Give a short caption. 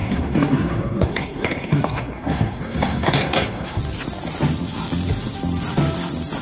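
Wooden spatula stirring and scraping ghee-roasted semolina (rava) in a pan, with a sizzle and occasional knocks against the pan, as grated coconut is tipped in from a plate.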